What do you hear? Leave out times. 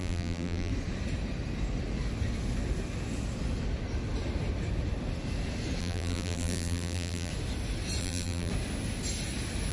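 Double-stack intermodal freight train rolling past at close range: a steady, loud rumble of steel wheels on rail with no pauses.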